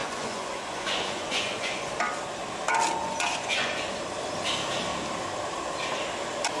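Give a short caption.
Irregular knocks and short metallic clinks of cooking utensils and crockery at a hawker food stall, over a steady market din.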